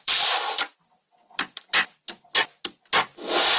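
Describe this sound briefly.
Small magnetic balls clicking sharply as they snap onto one another, many times over, with short bursts of dense rattling and scraping as strips and blocks of balls are slid and pressed together on a hard table.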